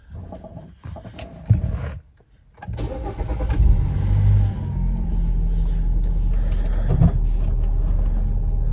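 Car engine cranked and starting about two and a half seconds in after standing unused for a long time, preceded by a few clicks and a thump. It revs briefly, then settles into a steady fast idle, which the driver puts down to the engine being cold in winter.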